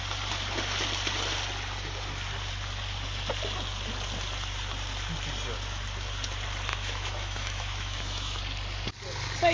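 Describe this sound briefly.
Water running and splashing steadily into a concrete fish pond from a PVC inflow pipe, with water and catfish being tipped in from a plastic basin.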